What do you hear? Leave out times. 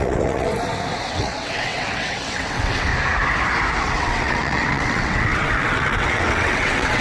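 Traffic on a wet road.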